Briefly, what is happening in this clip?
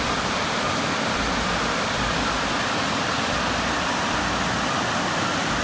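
Waterfall: white water pouring down a rocky cascade, a steady, dense rushing noise.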